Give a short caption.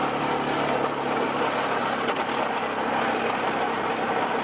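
Four-wheeler (ATV) engine running as it drives along, its note holding steady most of the time.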